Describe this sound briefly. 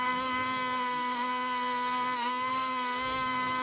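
Lawn mower running steadily, a high buzzing whine whose pitch wavers slightly.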